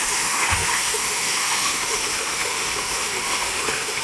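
Small waterfall spilling in thin streams over a rock overhang and splashing onto stones below, a steady hiss of falling water.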